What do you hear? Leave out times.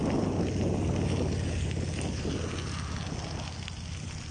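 Bicycle rolling over a gravel path.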